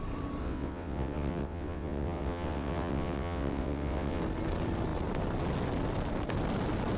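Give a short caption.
KTM RC 200 single-cylinder motorcycle ridden at speed: heavy wind rushing over the helmet-mounted microphone, with the engine's drone faintly underneath.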